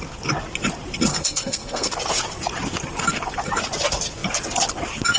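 A dog making small mouth sounds: faint, irregular clicks and smacks.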